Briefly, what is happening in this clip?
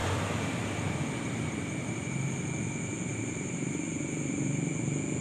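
A motor vehicle passing by.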